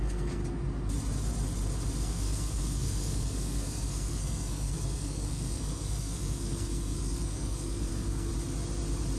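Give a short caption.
Excavator's diesel engine running steadily, heard from inside the cab, while the bucket works crushed stone.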